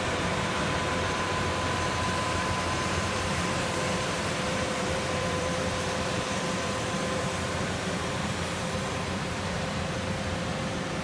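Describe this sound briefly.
Diesel engine of a 100 hp rubber-tracked crawler tractor running steadily under load as it pulls a rotary tiller through flooded mud, with a steady whine over the engine noise.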